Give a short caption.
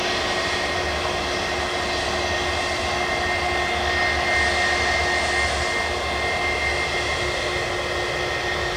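Airbus A320-232's IAE V2500 turbofan engines running at low, steady power as the airliner taxis, a steady jet whine over engine rush.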